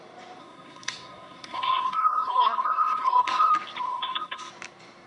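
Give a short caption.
Whistle-like tune of short notes hopping between two or three pitches, coming through a Nokia N900's loudspeaker on speakerphone during a call, with a few sharp clicks around it.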